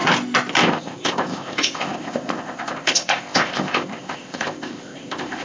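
Irregular clicks and knocks of pliers working heat-softened plastic off a mini fridge door, over a low steady hum.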